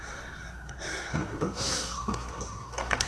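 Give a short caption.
A thin plastic water bottle being handled and drunk from, giving scattered crinkles and clicks.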